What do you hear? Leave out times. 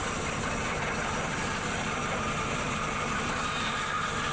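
Large band saw running steadily, its blade cutting through a thick block of wood, with a constant high hiss over the machine's hum.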